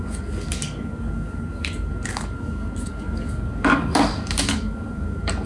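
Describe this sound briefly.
Posca paint markers handled on a wooden table.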